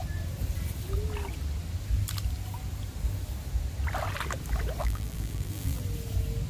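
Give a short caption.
Shallow water sloshing and splashing in irregular strokes as a hand dip net is pushed and dipped through a weedy rice-field pool, over a steady low rumble.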